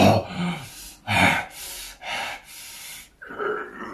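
A man's hard breaths and grunts of effort: a falling grunt at the start, then a string of short, sharp breaths about twice a second, while he swings a broom overhead like an exercise.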